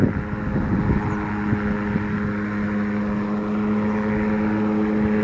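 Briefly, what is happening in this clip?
Yamaha Genesis RX1 four-cylinder, four-stroke snowmobile engine, converted for aircraft use, running steadily at flight power and driving the pusher propeller of an Air Command gyroplane in flight, a steady drone.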